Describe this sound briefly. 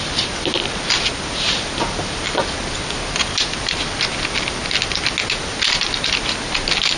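Irregular clicks and taps of hard 3D-printed plastic puzzle pieces being pushed and twisted into a loosened twisty-puzzle core by hand, with a few louder knocks.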